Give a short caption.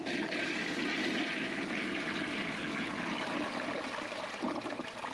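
2008 Kohler Cimarron toilet flushing from a high bucket tank.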